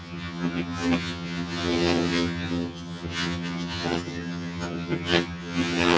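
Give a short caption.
Indistinct voices murmuring in the background, with scattered sharp knocks and rustles close to the microphone as cardboard shoe boxes and their tissue paper are handled.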